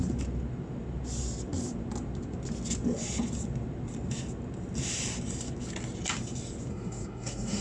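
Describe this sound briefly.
Square origami paper being folded and creased by hand on a cutting mat: faint scratchy swipes and rustles as fingers press and run along the folds.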